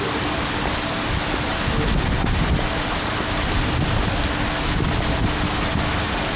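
Shallow river water rushing steadily down a concrete-lined channel and over a low step, a continuous even hiss. A few low rumbles swell under it about one and a half and four and a half seconds in.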